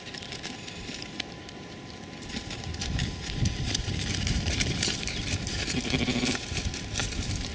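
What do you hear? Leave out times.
Irregular crackling, rustling and clicking right on the microphone as sheep crowd against and nose at the camera.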